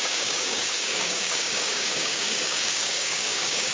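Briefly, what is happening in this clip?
Steady hiss of steam from Victorian Railways G42, a narrow-gauge Garratt steam locomotive, crossing a timber trestle bridge with no distinct exhaust beats.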